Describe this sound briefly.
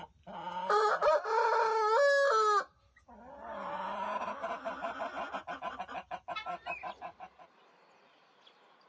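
Roosters crowing.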